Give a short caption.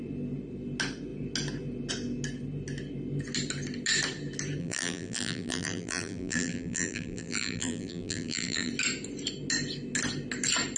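A spoon clinking and scraping against a small glass bowl as creamy dressing is scraped out onto a salad.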